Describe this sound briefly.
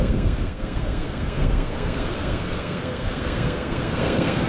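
Ocean surf breaking and washing up the beach over sand and rocks, with wind buffeting the microphone.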